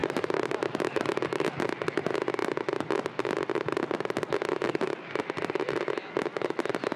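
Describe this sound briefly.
Fireworks display in a dense barrage: aerial shells bursting and crackling in rapid, unbroken succession.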